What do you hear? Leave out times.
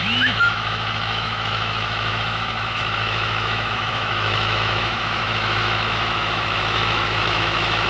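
Diesel engine of a Russian 510 tractor running steadily under load while it drives a rotavator tilling the soil.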